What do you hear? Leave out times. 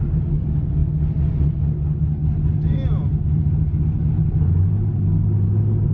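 Car engine heard from inside the cabin, running at low revs.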